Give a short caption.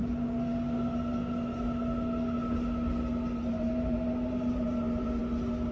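Running sound inside a Seoul Line 4 subway car with a Mitsubishi GTO-VVVF inverter. A steady low hum sits under several inverter and traction-motor whines that slowly fall in pitch, as the train slows down.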